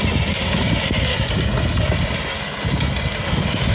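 Wind buffeting the microphone in uneven gusts, with a few faint clicks.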